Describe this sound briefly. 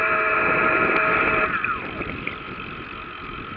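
Bicycle riding noise: a steady hum of tyres on the road with wind rush.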